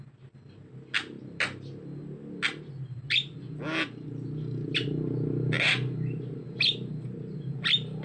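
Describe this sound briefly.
Javan myna (jalak kebo) calling.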